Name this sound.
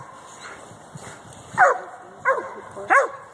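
dog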